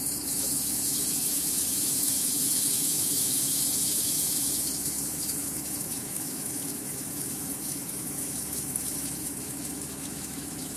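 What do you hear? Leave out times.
Australian Wagyu New York strip steak searing in olive oil in a frying pan among unpeeled garlic cloves, giving a steady sizzle.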